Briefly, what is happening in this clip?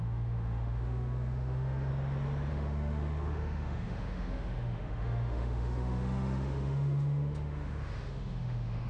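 Semi truck's diesel engine heard from inside the cab, pulling through the gears as it accelerates. The engine note climbs, drops at each upshift and climbs again, several times over.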